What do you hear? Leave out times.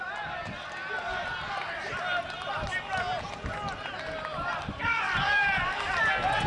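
Several voices shouting and calling across a football pitch during open play, overlapping one another.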